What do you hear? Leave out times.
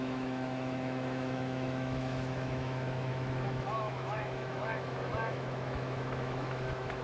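A steady, pitched mechanical hum, as from a motor or engine.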